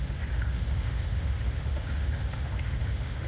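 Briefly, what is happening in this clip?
Water running steadily, with a low rumble underneath.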